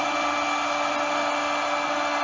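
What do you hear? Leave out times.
CNC router spindle running with a steady high whine while its bit mills a wooden board.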